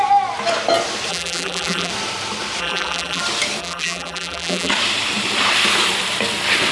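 Chicken pieces frying in a large metal wok with a steady sizzle, while a metal ladle stirs and scrapes through them, with a sharp click of the ladle against the wok every second or so.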